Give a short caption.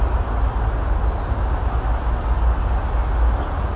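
Steady wind noise on the microphone, a low rumble with a wash of rustle above it, while faint high bird chirps come and go in the background.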